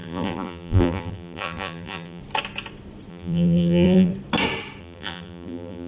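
Metal spoon clinking and scraping against a glass baking dish while ground meat is scooped, with scattered light clicks and knocks, a dull knock about half a second in and a sharper clink a little past the middle.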